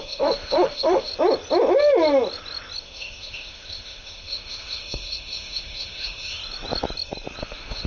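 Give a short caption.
Barred owl hooting.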